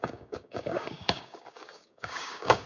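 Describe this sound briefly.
A hand-bound junk journal being handled on a tabletop: paper pages and board cover rustling and knocking.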